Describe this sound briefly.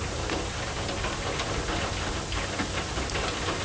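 Rain falling on a window pane, very faint: scattered, irregular light ticks of drops over a soft hiss.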